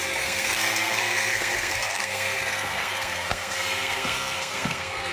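Water poured into a hot pan of fried green coconut-coriander masala, sizzling and hissing steadily. The hiss is strongest in the first couple of seconds and eases a little after. One sharp knock comes about three and a half seconds in.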